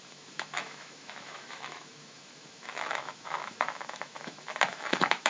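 A cat pawing at and grabbing a cat-teaser toy: light rustles, taps and scuffs of paws and toy on the floor and carpet. A couple of ticks about half a second in, then the rustling and tapping grow busier and loudest near the end.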